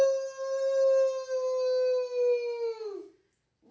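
A high voice holding a long, steady 'Oh' for about three seconds, sagging slightly in pitch as it fades, then a brief silence and a second long 'Oh' starting just before the end.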